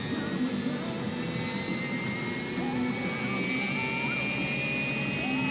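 Scale RC model helicopter running, a steady high whine that slowly rises in pitch and grows a little louder about two-thirds of the way through.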